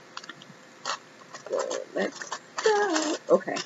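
A woman's voice making short wordless sounds and mumbles while she opens a beauty subscription box, with a few faint clicks of handled packaging in the first second.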